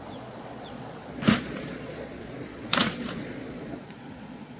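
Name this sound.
knock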